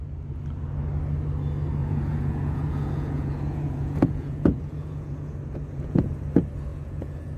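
2021 GMC Yukon XL idling after a remote start, a steady low hum, with four short sharp knocks in the second half.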